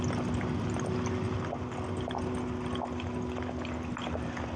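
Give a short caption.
Measuring wheel rolling along asphalt at a brisk walking pace, with short scattered clicks.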